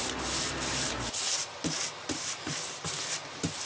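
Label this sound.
paintbrush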